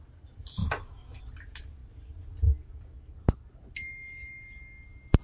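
A ding: a single high ringing tone that starts suddenly about three and a half seconds in and holds for about two seconds, among a few sharp clicks and knocks.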